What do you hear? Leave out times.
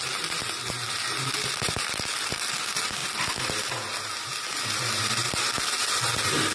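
Gasless MIG welding arc from a Qingshui MIG200i semi-automatic welder laying a bead on steel: a continuous crackling sizzle packed with sharp pops from spatter.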